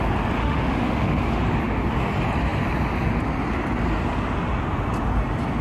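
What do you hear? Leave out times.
Steady city road-traffic noise with a heavy low rumble.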